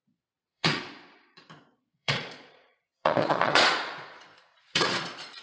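Claw hammer striking a metal electrical outlet box to knock out a knockout disc for a conduit: a string of sharp metallic blows, about one a second with a quick double hit near the middle, each ringing briefly.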